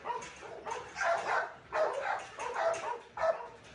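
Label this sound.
dog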